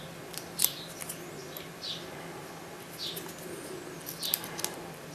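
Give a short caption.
Scattered sharp metallic clicks and taps of lock-picking tools against a euro cylinder lock, with a small bird chirping over and over in the background.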